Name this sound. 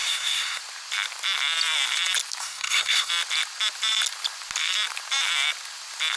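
sewing machine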